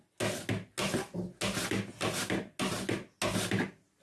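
A peeled potato pushed back and forth over a wooden mandoline slicer, cutting thin slices: a scrape with each stroke, about two strokes a second, stopping near the end.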